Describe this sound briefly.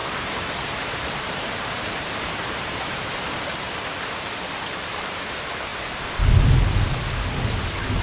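Steady rain falling.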